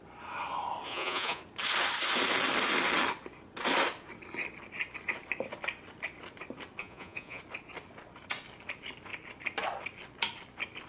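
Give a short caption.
A long, loud slurp of thin somyeon noodles with kimchi.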